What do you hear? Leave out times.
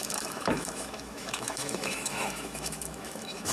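Close-miked eating sounds of someone biting and chewing a sub sandwich: wet mouth clicks and smacks.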